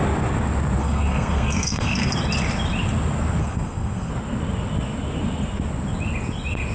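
Outdoor background rumble with small birds chirping in two short runs, one starting about half a second in and another near the end, and two sharp clicks.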